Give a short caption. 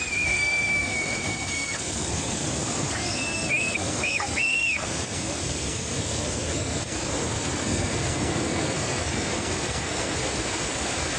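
Small waves of surf washing in and out over shallow sand, a steady rush of water. Early on there are a few high-pitched squeals.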